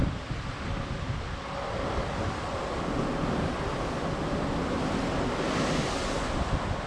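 Sea rushing past a moving cruise ship, with wind gusting on the microphone; a wave wash swells up about six seconds in.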